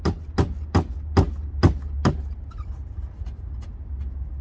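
A hammer driving a nail into wood: about seven sharp blows, two to three a second, stopping a little over two seconds in, followed by a few faint taps.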